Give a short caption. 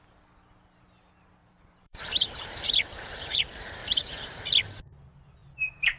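Bird calls: rapid series of short, high chirps and trills, repeated in about six separate bouts that start and stop abruptly, with dead silence between them.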